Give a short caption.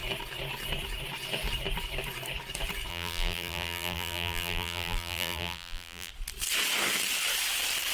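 Sugar caramelizing in hot oil in an iron wok, bubbling and crackling while a metal ladle stirs and clinks against the wok; the mixture is turning reddish brown, the colour stage of making caramel for braising.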